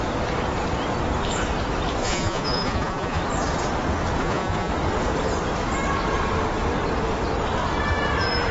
Soundscapes > Nature
Urban Ambience Recording in collab with Narcís Monturiol Institute, Barcelona, March 2025. Using a Zoom H-1 Recorder.